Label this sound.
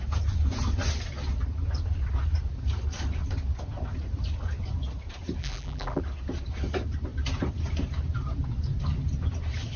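chicken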